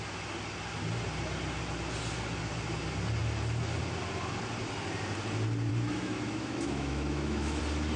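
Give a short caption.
Handling noise from a phone being moved about: a low, uneven rumble on its microphone.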